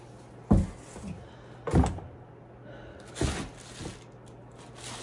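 Handling noise as shoes are set down and the next pair taken from the box: two dull thumps a little over a second apart, then two rustling scrapes.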